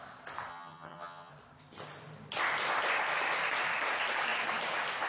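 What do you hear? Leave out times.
Table tennis ball in a short rally.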